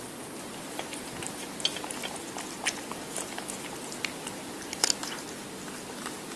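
Cat eating wet food from a metal bowl, with irregular soft clicks and smacks of chewing and licking. The loudest click comes about four and a half seconds in.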